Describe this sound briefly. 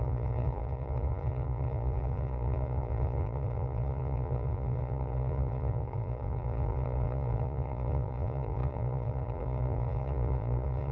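Steady low rumble of wind noise and road vibration picked up by a handlebar-mounted GoPro Hero 4 on a bicycle rolling along a paved path.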